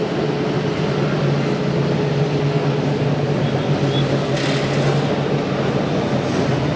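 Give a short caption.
Pit-lane noise from motorcycle endurance racing: a steady engine drone with a constant hum and a rumbling clatter, with no single event standing out.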